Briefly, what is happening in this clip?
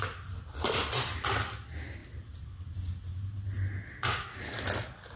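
Small steel hardware clinking and rattling as it is handled: bolts, nuts, washers and bearings knocked together and picked out of a small box, in several short bursts.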